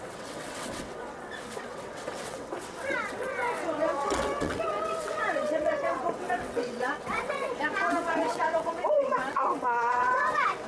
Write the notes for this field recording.
Open air market in the small town of Broni. Quiet people passing by and talking, sellers from different parts of the world call out for shoppers to buy their goods (fruit, vegetable, cheese) by repeating the same leit motiv endelssly ("la vera toma del Piemonte, Varallo Sesia")